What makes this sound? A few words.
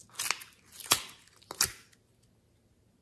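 slime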